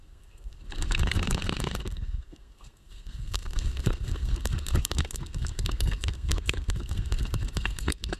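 Rapid clicks and knocks from a GoPro harness-mounted on a running basset hound, with its footfalls on sand and a low rumble of wind on the microphone. A louder rush of noise comes about a half to two seconds in.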